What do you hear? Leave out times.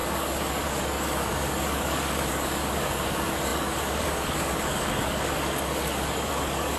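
Kubota MX5200 tractor's diesel engine running steadily while driving a New Holland haybine cutting hay.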